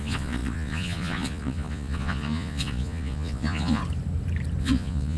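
Hands groping through shallow muddy pond water, with small irregular splashes and wet squelches of mud, over a steady low rumble.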